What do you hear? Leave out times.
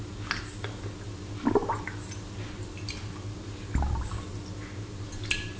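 Water plopping and bubbling in a glass as a plastic straw is worked in it: about half a dozen separate plops and gurgles, some of them quick rising chirps, over a low steady hum.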